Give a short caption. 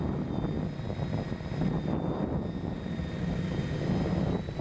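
Radio-controlled helicopter's motor and rotor running in flight, heard from a camera mounted on the helicopter.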